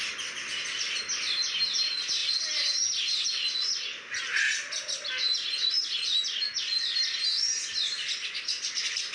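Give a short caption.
Small birds chirping and calling continuously.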